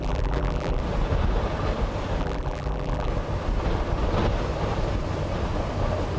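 Strong wind buffeting the microphone: a steady rushing noise with a deep rumble.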